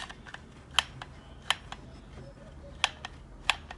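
Hot glue gun being handled and worked, giving about five short, sharp clicks at uneven intervals.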